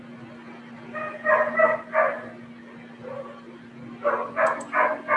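A dog barking: a run of three short barks about a second in, then five more near the end, over a steady low hum.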